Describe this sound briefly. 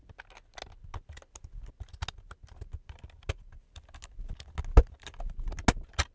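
LEGO bricks clicking and snapping as they are pressed onto a LEGO build, in quick irregular sharp clicks, some with a soft thud underneath.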